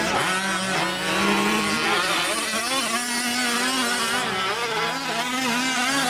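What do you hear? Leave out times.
Several 1/5-scale gas RC trucks' small two-stroke engines running together, their pitch constantly rising and falling as the throttles open and close through the corners and jumps.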